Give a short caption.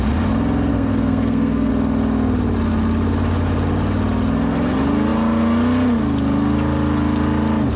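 Formula Offroad competition buggy's V8 engine revving hard, its pitch rising and falling again and again as the throttle is worked through the run.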